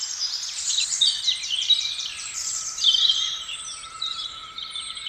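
Birdsong: several birds chirping and trilling in quick, overlapping phrases.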